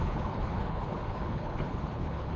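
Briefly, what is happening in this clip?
Jeep driving uphill, its engine and tyres making a steady drone as heard from the hood, the low engine note shifting in pitch a few times.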